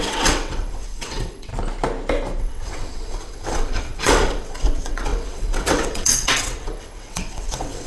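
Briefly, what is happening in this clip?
Cardboard headphone box being opened by hand: the lid and flaps scraping, rubbing and tapping in irregular bursts.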